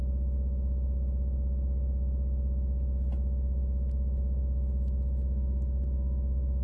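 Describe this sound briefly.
Inside a trolleybus.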